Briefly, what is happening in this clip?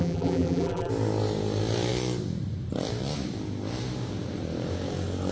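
Racing quad's engine revving up and easing off as it laps a dirt oval, its pitch rising and falling again and again.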